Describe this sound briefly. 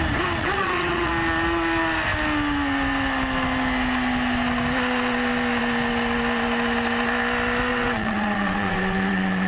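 BMW S1000RR's inline-four engine running hard at high revs on track, its pitch climbing under acceleration and dropping at shifts and when rolling off for corners, over wind rush.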